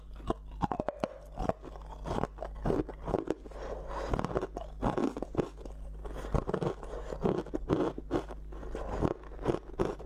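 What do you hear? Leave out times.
Frosted ice chunks bitten and crunched between the teeth close to a clip-on microphone: a steady run of sharp cracks and crunches.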